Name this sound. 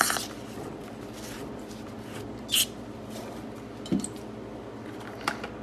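spray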